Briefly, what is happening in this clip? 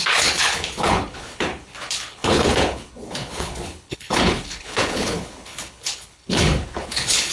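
Old stucco being pried and struck off a wall with a steel pry bar.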